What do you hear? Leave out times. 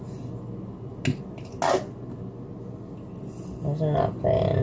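Upside-down plastic squeeze bottle of red sauce being squeezed: a few short sputtering squirts as sauce and air spurt from the nozzle.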